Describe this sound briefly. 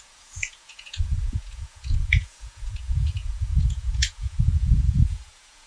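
Typing on a computer keyboard: scattered sharp key clicks over uneven dull low thumps.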